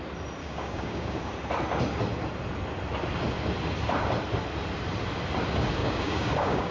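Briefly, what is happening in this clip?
JR Kyushu KiHa 47-series diesel railcars pulling into a station at low speed.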